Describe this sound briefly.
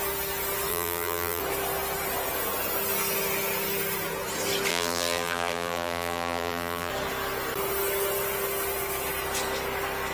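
High-pressure sewer jetter running, with a steady pump hum and water rushing and spraying as its jetting hose works through the drain pipe to clear a blockage.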